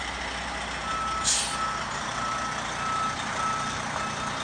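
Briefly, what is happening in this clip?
Heavy truck engine running steadily while its reversing beeper sounds in two spells.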